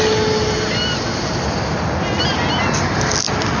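Outdoor wind noise with a faint steady motor tone from a passing model airplane that fades out about a second in. A few faint bird chirps come a little past halfway, and there is a sharp click near the end.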